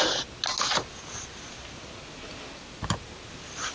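A short hiss, then three quick sharp clicks under a second in, then quiet room tone with one faint click about three seconds in.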